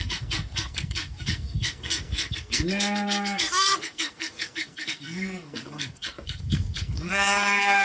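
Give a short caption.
Sheep bleating.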